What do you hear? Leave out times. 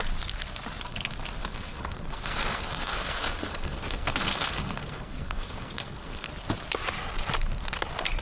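Campfire being fed by hand: dry sticks and split wood handled and laid on the fire, giving rustling, crunching swells and many sharp snaps and clicks over the crackle of the flames.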